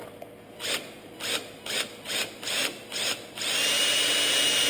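Cordless drill boring into a plywood firewall: a string of short trigger bursts about half a second apart, then a steady run of about two seconds near the end with a high whine.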